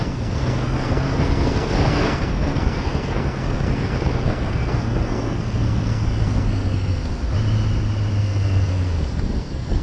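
Yamaha XJR 1300's air-cooled inline-four engine running steadily under way, with heavy wind rush on the microphone. The engine note gets louder about seven and a half seconds in, then falls away as the throttle eases about two seconds later.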